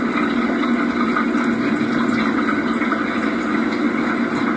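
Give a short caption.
Steady hiss and background noise of an old camcorder videotape soundtrack, with no distinct sound event.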